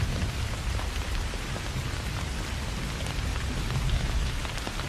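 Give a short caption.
Steady soft rain falling on grass and rice fields.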